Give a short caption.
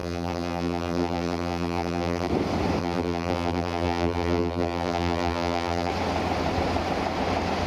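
Steady drone of a CFR class 060-DA (LDE2100) diesel-electric locomotive's Sulzer engine running.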